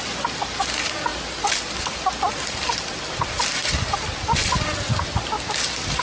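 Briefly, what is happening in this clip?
Red junglefowl rooster clucking.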